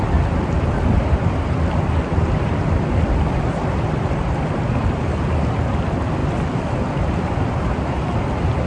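Rocky river rapids rushing steadily: an even, unbroken wash of water noise.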